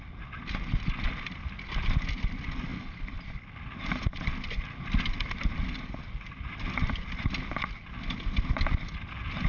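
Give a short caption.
Xprezo Furax 2012 freeride mountain bike running down a rocky dirt trail: tyres crunching over dirt and stones, the bike clattering and knocking over the bumps, and wind on the camera's microphone.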